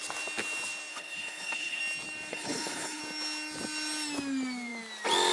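Electric boat pump running as it inflates an inflatable boat: a steady motor hum. About three and a half seconds in its note sags lower, and a second later a louder, denser hum switches in abruptly. Light taps and knocks from handling come through the hum.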